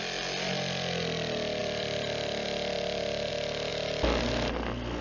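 Corded jigsaw running as it cuts a circle through plywood, its pitch wavering slightly under load. About four seconds in it gives way abruptly to the lower, steady hum of a bench disc sander's motor.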